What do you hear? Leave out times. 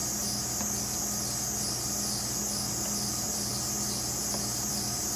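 Fry bread dough sizzling in hot oil in an electric skillet: a steady, even high hiss, with a low steady hum beneath.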